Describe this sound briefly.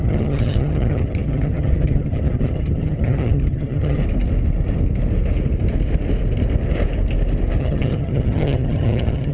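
Wind buffeting the microphone of a camera mounted on a sailboat: a loud, steady rumble and rush with no let-up.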